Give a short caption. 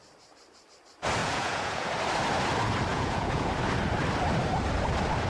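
A fading whoosh.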